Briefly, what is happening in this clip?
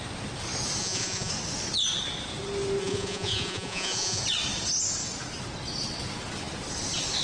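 A chorus of aviary birds chirping and calling, with many quick high notes and short sweeping calls throughout.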